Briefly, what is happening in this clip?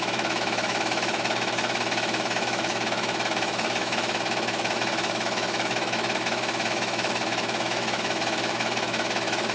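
8mm film projector running steadily: a constant mechanical whir with a steady hum.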